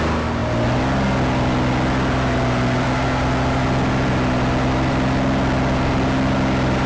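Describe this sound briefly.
The three-cylinder diesel engine of a New Holland 3630 tractor, modified with a tuned fuel pump and a turbo, running loud under way.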